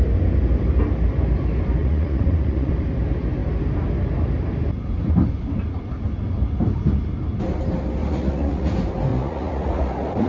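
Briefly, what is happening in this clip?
Passenger train running, heard from inside the carriage: a steady low rumble with a faint steady whine over it. The sound shifts abruptly a few times.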